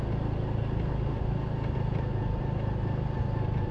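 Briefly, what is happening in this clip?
Motorcycle engine running while riding at street speed, with wind rushing over the microphone.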